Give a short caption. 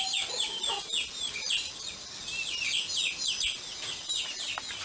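Many birds chirping in quick, short calls throughout.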